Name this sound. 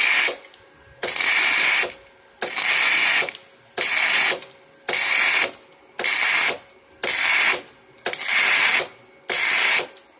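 welding arc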